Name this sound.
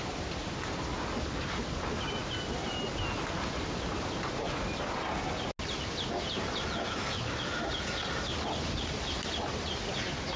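rooster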